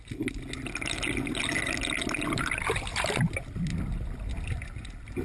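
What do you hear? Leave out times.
Underwater water noise during a spearfishing dive, heard from below the surface.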